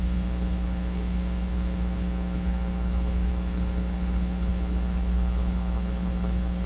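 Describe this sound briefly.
Steady electrical mains hum: a low hum with a row of higher overtones and a faint hiss over it, unchanging.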